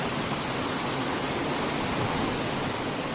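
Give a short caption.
Steady rain falling through a thunderstorm, with thunder rumbling several times.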